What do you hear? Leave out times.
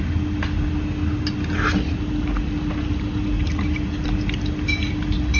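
A metal fork and spoon clink and scrape against a ceramic bowl in a few scattered clinks.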